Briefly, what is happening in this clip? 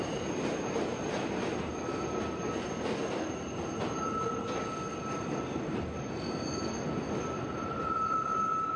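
New York City subway train running on an elevated steel structure, its wheels squealing in several long steady high tones over a dense rumble.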